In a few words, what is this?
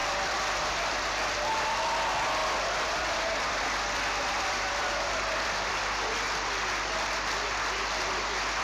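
audience applause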